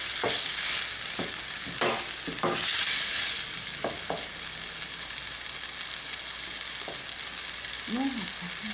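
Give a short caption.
Diced onion and ground red ají frying in oil in a stainless steel pot, sizzling in waves as a wooden spoon stirs it, with short knocks and scrapes of the spoon against the pot. This is the rehogado finishing its cooking in a little added oil.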